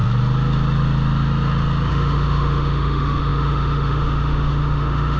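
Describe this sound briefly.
A vehicle engine running steadily under way, with a constant hum and road noise.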